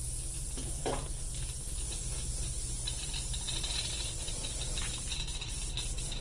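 Aerosol spray can hissing steadily as it sprays into a sink, with a few faint clicks near the end.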